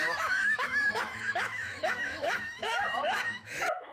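A person laughing: a long run of short 'ha' laughs, about two to three a second, cut off abruptly near the end.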